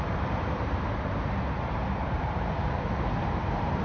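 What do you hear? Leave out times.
Steady low background rumble.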